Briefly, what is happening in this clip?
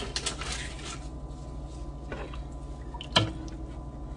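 Soft plops and small splashes as squares of dumpling dough are dropped one at a time into a pot of hot chicken broth.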